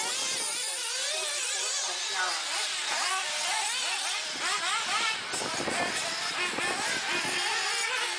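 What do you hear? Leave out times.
Several radio-controlled off-road cars racing, their motors revving up and down in overlapping high-pitched whines.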